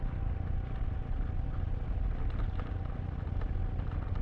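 Wind noise on the microphone over the steady hum of a motor scooter's engine while riding.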